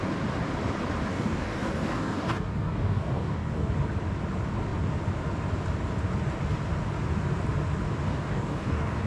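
Steady rushing of a rocky forest stream and its small waterfall, an even wash of water noise.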